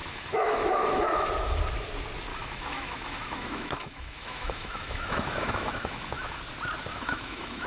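Maremma sheepdog barking at a distance: a short run of deep barks about half a second in, and more barks starting near the end, over a steady high-pitched whine. A single sharp click about three and a half seconds in.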